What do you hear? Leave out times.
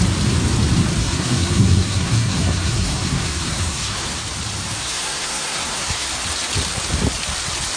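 Heavy rain pouring down with a steady hiss.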